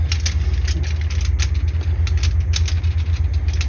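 A steady low machine hum, with many quick small clicks and crinkles from a silicone pastry brush dabbing olive oil onto sliced potatoes on a foil-lined tray.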